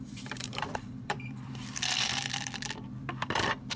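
Small tablets clicking and rattling on a plastic pill counting tray and pouring into a plastic prescription vial, with a dense rattle of pills sliding in about two seconds in. A sharp knock near the end.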